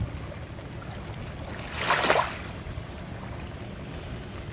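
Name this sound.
waves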